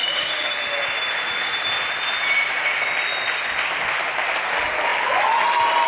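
Audience applauding, with whistles, and cheering voices rising about four and a half seconds in.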